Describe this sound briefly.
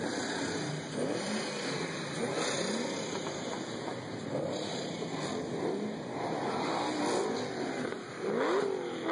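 A crowd of Shelby Mustang V8s revving together, many overlapping engines rising and falling in pitch.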